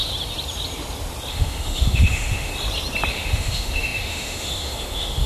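Several birds singing and chirping in high, short notes, one repeating a brief note several times, over a steady low rumble of outdoor background noise. The sound cuts off abruptly just before the end.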